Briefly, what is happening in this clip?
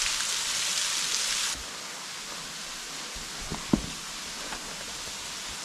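Thin waterfall splashing steadily onto the rock floor below a sandstone overhang, a rain-like hiss.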